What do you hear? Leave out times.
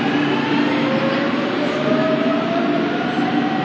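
Electric train pulling away from the platform, its traction motors giving a whine that rises slowly in pitch over a steady rumble as it accelerates.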